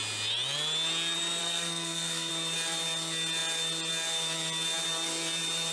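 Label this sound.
orbital sander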